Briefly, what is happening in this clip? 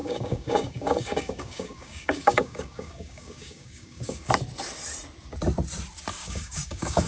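A long thin wooden rolling pin rolling lavash dough out on a floured wooden board: wood knocking and rubbing on wood.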